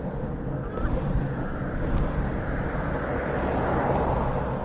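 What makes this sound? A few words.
longboard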